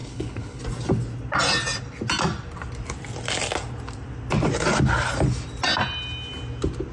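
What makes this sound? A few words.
chainsaw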